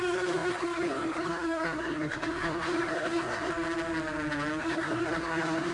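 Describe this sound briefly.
Bolt 250 quadcopter's brushless Cobra 1960kv motors spinning DAL propellers in flight.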